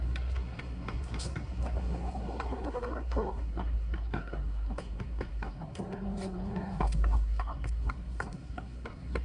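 Domestic chickens clucking while they forage, with a longer, drawn-out hen call about six seconds in. Many short clicks of pecking and scratching in dirt and dry leaves run through it, over a low steady rumble.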